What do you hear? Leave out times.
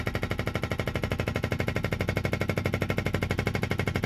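Kubota mini excavator's engine running.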